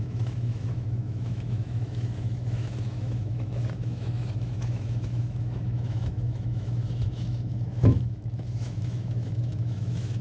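Plastic shopping bags rustling and items being handled while bagging at a store checkout, over a steady low hum. One sharp knock about eight seconds in.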